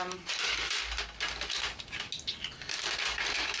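Wooden coloured pencils clicking and clattering against each other, with irregular sharp knocks, as they are picked through to find one.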